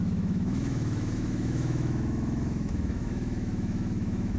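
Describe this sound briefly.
Kawasaki KVF 750 Brute Force ATV's V-twin engine running under load, its pitch rising and falling continually as the throttle is worked over rough trail.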